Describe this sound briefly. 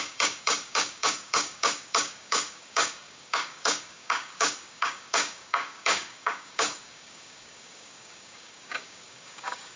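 Hammer blows on split-bamboo roofing as it is fixed to the hut's pole frame: a short run of about eight strikes, a pause.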